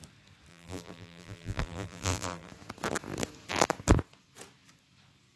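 Irregular rustling, crackles and sharp knocks close to the microphone, stopping about four seconds in.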